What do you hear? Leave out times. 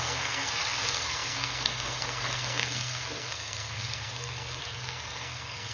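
Water just added to a hot kadai of spiced vegetables sizzling.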